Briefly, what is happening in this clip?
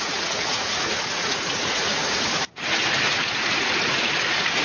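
Heavy rain pouring down on flooded streets.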